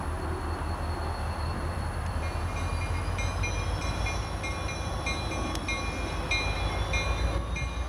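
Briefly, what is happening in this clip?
CSX diesel-electric locomotive running with a deep steady engine rumble as it moves slowly ahead of a string of tank cars.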